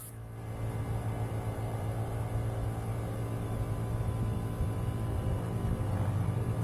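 A motor running with a steady, engine-like hum that grows louder about half a second in and cuts off abruptly near the end.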